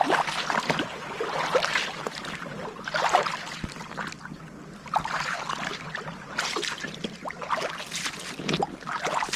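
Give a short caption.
Footsteps wading through shallow water.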